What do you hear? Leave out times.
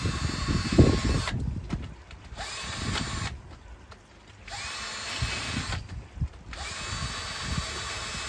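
Power drill boring drainage holes in the bottom of waterlogged plant pots.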